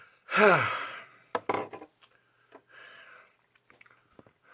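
A man's loud, exasperated sigh with falling pitch about half a second in, his frustration at a child-resistant cap that won't open. It is followed by a few sharp clicks and soft breaths.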